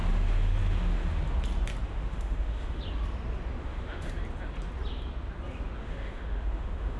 berlin: friedelstraße - the city, the country & me: late afternoon ambience
cars, cyclists, tourists
the city, the country & me: july 7, 2013
Berlin, Germany, 5 July 2013